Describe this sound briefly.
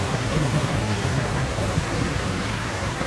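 Steady rushing of water at a sluice gate, with a low rumble underneath from barge diesel engines.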